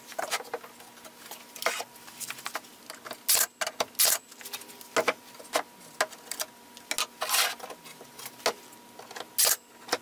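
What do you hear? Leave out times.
Pallet-board slats being handled, knocked together and set down on a wooden workbench: irregular wooden knocks and clatter, some sharp and loud, over a faint steady hum.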